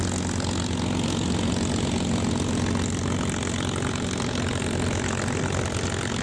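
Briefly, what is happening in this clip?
Piston-engined warbirds taxiing at low power: a P-51 Mustang's Merlin V-12 running with a steady throb.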